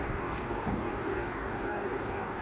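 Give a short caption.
Steady background hum and hiss from the recording setup, with a few faint clicks, likely the computer mouse clicking through a menu.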